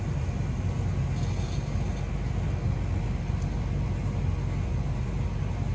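Outdoor condensing unit of a split air conditioner running, its compressor and condenser fan giving a steady low hum while the system is being topped up with R410A refrigerant.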